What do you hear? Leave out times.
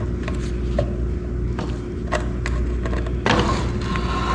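Small metal clicks of pliers at the hinge pin of a pressed-steel toy dump truck.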